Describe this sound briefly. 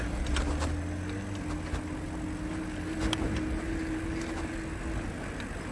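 Wind buffeting the microphone and tyre noise from a bicycle ride on a paved road, with light rattling clicks.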